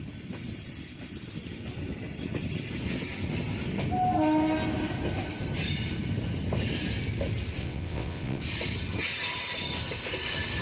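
Passenger train running along the track, heard from inside the coach at an open door or window: a steady rumble of wheels on rail. On the curve this comes with high-pitched squealing from the wheels, clearest near the end.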